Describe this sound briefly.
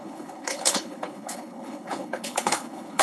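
Irregular light clicks and taps of hands picking at a toy's cardboard-and-plastic package, opening its taped sides.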